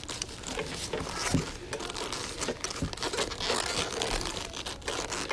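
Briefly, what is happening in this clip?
Padded boxing gloves scuffing and rustling against each other and against a Rubik's cube.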